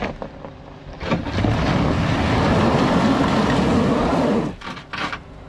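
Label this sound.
off-road vehicle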